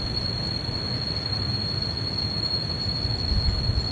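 A faint, steady high-pitched whine holding one pitch, over low background hiss.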